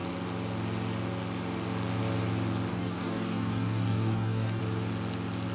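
Kubota three-cylinder diesel engine of a Grasshopper 721D front-deck zero-turn mower running steadily as the mower pushes through dry brush, its loudness swelling and easing slightly, with light crackling of twigs over the engine.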